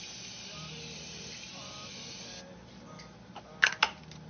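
Morphe Continuous Setting Mist spray bottle releasing one long, steady hissing jet of fine mist, which cuts off about two and a half seconds in. Two short clicks come near the end.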